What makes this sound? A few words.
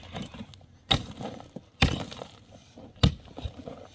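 hammering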